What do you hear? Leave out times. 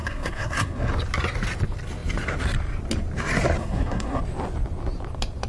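Cardboard oil-filter carton being opened and the spin-on filter slid out: scraping and rustling with small irregular knocks.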